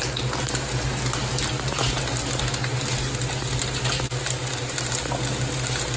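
Rice frying in a wok over a gas flame: a faint, steady crackle with scattered small ticks, over a steady low hum.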